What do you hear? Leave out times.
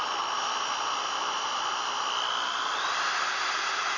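Corded DeWalt electric drill spinning up with a rising whine and drilling through a painted polycarbonate RC truck body, running steadily at high speed.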